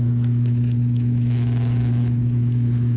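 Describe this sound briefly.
ATR turboprop's engines and propellers at takeoff power, heard from a cabin seat beside the propeller.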